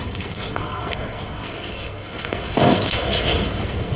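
Sheets of paper being handled and rustled, with a few small clicks and one short, louder rustle just under three seconds in.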